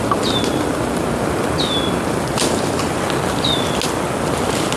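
A bird repeating one short high call, a quick downward slur onto a held note, about every one and a half seconds. Two sharp clicks stand out as the loudest sounds, one near the middle and one about four seconds in.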